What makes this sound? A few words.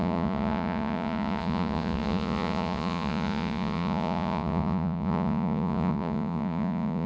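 race car engine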